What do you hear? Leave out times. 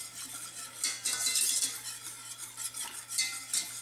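Wire whisk stirring a cream sauce in a stainless steel saucepan, a quick, irregular clatter of metal scraping and tapping against the pan.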